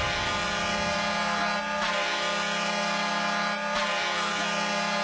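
Ice hockey arena goal horn sounding one long, steady multi-tone blast.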